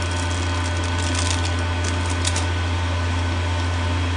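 Steady low electrical hum, with faint crinkling of foil and cardstock being handled about a second in and again near the middle.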